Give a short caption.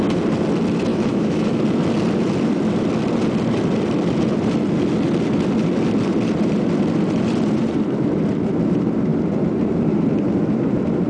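Jet airliner cabin noise during landing, heard beside the wing: a steady rush of engine and airflow.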